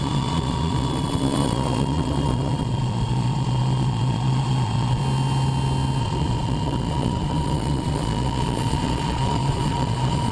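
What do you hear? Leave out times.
Quadcopter's electric motors and propellers droning loud and close, heard through the onboard camera, at a steady pitch.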